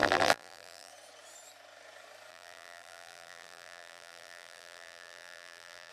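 Mini lathe running with sandpaper held against the turning brass bar to polish it. The first half second is loud, then the sound cuts off suddenly to a low, steady hiss with a faint whine.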